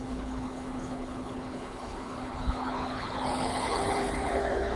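Zero 11x electric scooter being ridden: a steady electric motor whine over wind and road noise, the whine stepping up in pitch about three and a half seconds in. A single knock about two and a half seconds in.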